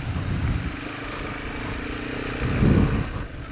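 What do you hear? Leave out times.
1989 Yamaha Moto-4 250 ATV's single-cylinder four-stroke engine running steadily under way along a rough, muddy trail, with several louder low thumps from the ride scattered through it.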